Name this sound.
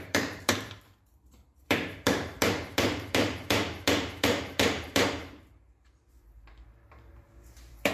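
hammer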